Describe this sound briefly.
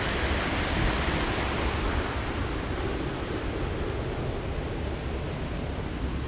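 Steady rush of sea surf and wind, with wind rumbling on the microphone.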